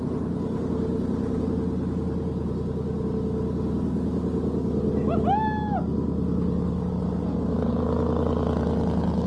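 Ford Mustang GT's V8 engine idling steadily, just started on a battery borrowed from another car after its own went dead, a little louder from about seven seconds in. A person gives one short call about five seconds in.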